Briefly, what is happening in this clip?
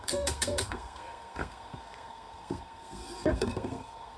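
Drill press knee drive motor running upward in short stop-start spurts.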